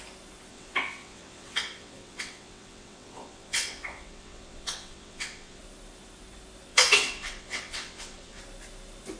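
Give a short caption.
Small glass dropper bottles clicking and clinking as they are handled, opened and set down on a kitchen countertop beside a ceramic cup: a string of sharp clicks and light knocks.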